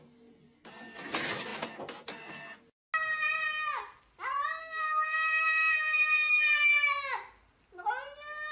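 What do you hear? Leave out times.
A cat meowing in three long, drawn-out calls, steady in pitch.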